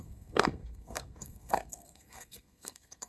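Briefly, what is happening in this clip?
Close-miked chewing of a paste of blue clay: irregular sharp crunches and mouth clicks.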